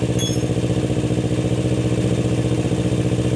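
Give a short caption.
Kawasaki Ninja 250 FI parallel-twin engine idling steadily at a cold fast idle of about 1,800 rpm, running again after a no-start caused by long disuse.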